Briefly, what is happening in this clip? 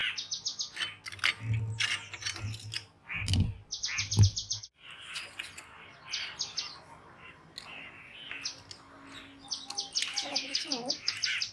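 Small birds chirping, with repeated short calls and fast trills.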